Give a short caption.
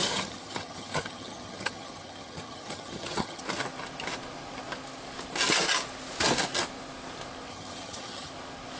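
Plastic ice-fishing tip-ups and their parts being handled: scattered clicks, taps and rustles.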